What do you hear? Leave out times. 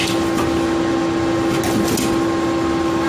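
A rabbit hopping and scrabbling about on carpet.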